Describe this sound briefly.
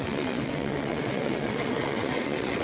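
Double-stack intermodal well cars rolling past at speed: a loud, steady rumble of steel wheels on rail, with scattered clicks from the wheels running over the track.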